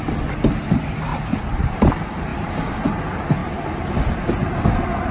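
Cardboard boxes knocking and scraping against a car's seat and door frame as they are pushed inside, a series of irregular thumps, the loudest about one and a half seconds in, over a steady outdoor rumble.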